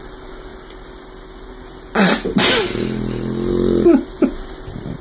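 Sleeping boxer puppy snoring: two sharp snorts about two seconds in, then a long pitched snore that swells in loudness, ending in two short snorts.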